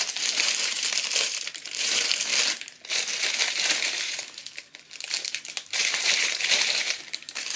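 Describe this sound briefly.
Thin plastic packaging crinkling as it is handled: clear plastic bags holding model-kit parts sprues, lying on bubble wrap.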